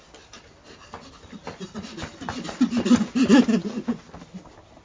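Running footsteps on asphalt coming closer and passing close by, loudest about three seconds in, with heavy breathing as the runner goes past.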